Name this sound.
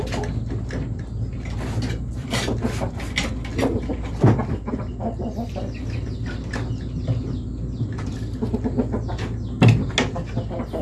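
chicken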